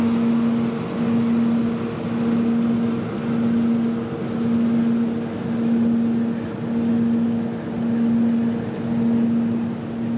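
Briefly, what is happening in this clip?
Aircraft engine and slipstream noise heard from aboard a camera plane in flight.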